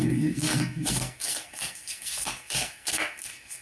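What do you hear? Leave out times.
Oracle cards being shuffled by hand, a run of irregular soft card taps and slaps.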